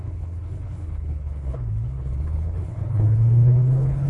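1966 Oldsmobile 442's 400 cubic inch V8 with four-barrel carburetor and dual exhaust pulling on the road. The engine note dips briefly near the middle, then rises in pitch and swells as the car accelerates.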